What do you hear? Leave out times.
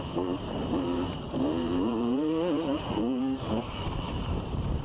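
Dirt bike engine heard from a camera mounted on the bike, revving up and down over and over as the rider works the throttle and gears on rough ground.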